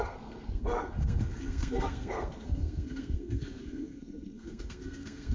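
Short calls from a flock of birds: four in the first two and a half seconds, then quieter, over a low rumble.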